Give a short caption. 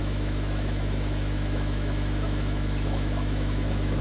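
A 70-litre-per-minute air pump aerating an Easy Pod koi filter: a steady hum with the water bubbling and churning hard through the filter media, as the media is air-scoured during a filter clean.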